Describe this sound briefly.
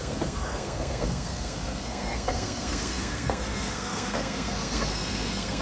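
Small steam tank locomotive hissing steam. After a cut, a steam-hauled passenger train runs past close by.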